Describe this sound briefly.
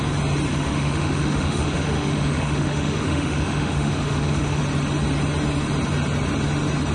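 Steady cockpit noise of a Cessna Citation M2 twin-turbofan business jet in flight: a constant low hum under a rushing of engine and airflow noise, unchanging throughout.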